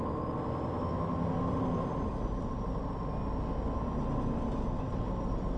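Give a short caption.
MAN NL 263 city bus's diesel engine and drivetrain running in service.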